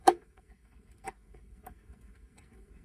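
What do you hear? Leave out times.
Small hobby tools and plastic model parts being handled on a workbench: scattered light clicks and taps.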